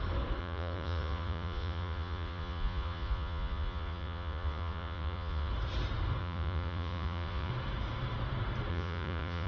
Margirio g., Ringaudai, Lithuania - Construction site wire fence
A quadruple contact microphone recording of a construction site fence. Wind and traffic ambience reverberating and resonating.
Kauno apskritis, Lietuva